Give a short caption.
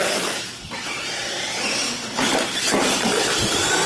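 R/C monster truck's motor and drivetrain whining, the pitch rising and falling as it is throttled while it drives and turns on a concrete floor.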